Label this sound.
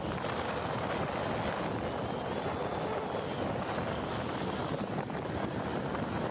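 motorcycle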